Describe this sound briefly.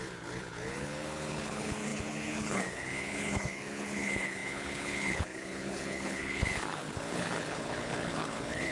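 Stihl FS 90 R string trimmer's small 4-MIX engine running at high speed while cutting grass.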